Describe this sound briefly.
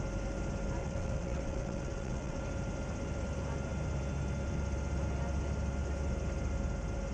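Zeppelin NT airship's propeller engines heard from inside the passenger cabin: a steady, even drone, deep and heavy, with a constant hum tone riding over it.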